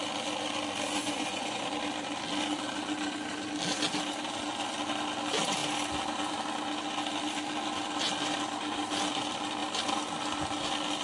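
Ridgid K-1500 sectional drain-cleaning machine running steadily, its motor spinning the cable down the sewer drain to free a jetter hose jammed in the pipe. It makes an even mechanical whirr over a constant hum.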